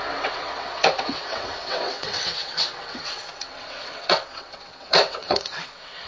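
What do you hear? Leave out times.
Hands working at a top-loading washing machine.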